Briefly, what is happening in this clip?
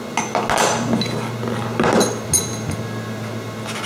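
Metal brackets and parts from a CNC coil winder kit being handled and set down on a wooden workbench: about ten irregular clinks and knocks, a few with a short metallic ring.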